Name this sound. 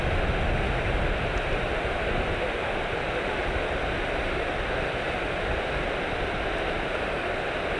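wind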